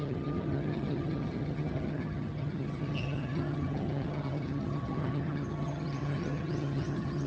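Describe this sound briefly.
Airbus A320neo's CFM LEAP-1A turbofan engines heard from the ground as the jet passes overhead: a steady, even rumble with a faint high whine running through it.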